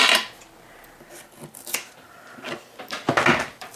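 Foam mounting tape being pulled off a large roll and cut with scissors: two short sounds, one just at the start and another a little after three seconds in.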